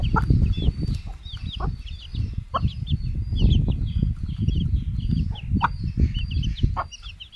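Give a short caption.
Chicks peeping.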